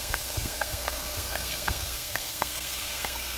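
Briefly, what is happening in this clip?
Wok cooking over a high-power gas wok burner: steady hissing and sizzling, with frequent clicks and scrapes of a metal utensil against the wok.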